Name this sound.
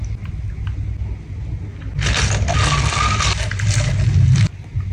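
ice cubes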